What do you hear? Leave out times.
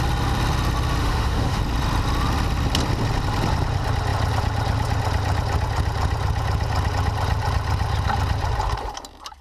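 Buell M2 Cyclone's air-cooled V-twin running under way, with road and wind noise.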